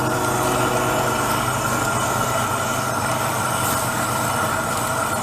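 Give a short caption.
A few faint clicks.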